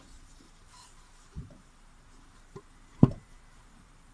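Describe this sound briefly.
Hands rummaging and handling gear in the back of a minivan, including a wooden cutting board.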